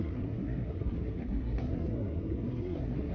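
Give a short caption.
Sightseeing trolley train carriage running along the track: a steady low rumble with many short wheel clicks over the rail joints, the clicks thinning out after about half the time.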